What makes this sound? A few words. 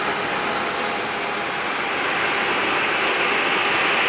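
jet engine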